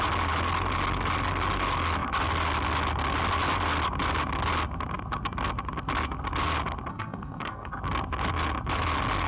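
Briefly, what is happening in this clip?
Can-Am 400 quad's engine running as it fords a river about a metre deep.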